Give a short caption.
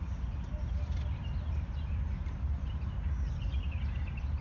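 Outdoor background: a low, uneven rumble of wind on the microphone.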